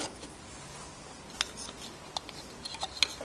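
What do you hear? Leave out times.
Small wooden gauge parts and a wooden-handled hand screwdriver handled on a workbench: irregular light clicks and knocks with a few short scrapes as small screws are fitted and turned by hand.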